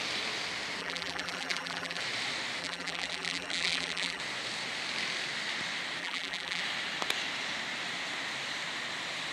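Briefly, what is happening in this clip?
Steady wash of distant city traffic noise, with no single vehicle standing out.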